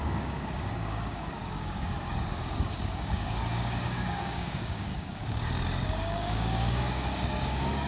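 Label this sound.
tractor engine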